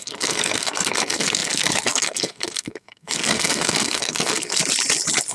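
Clear plastic bag crinkling as it is squeezed and turned in the hands around the wooden-block stamps inside, with a brief pause about two and a half seconds in.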